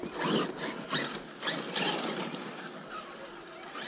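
Traxxas Maxx electric RC monster truck driven in repeated short bursts of throttle over dirt and dry leaves, its tyres spinning and scrabbling in about half a dozen quick surges.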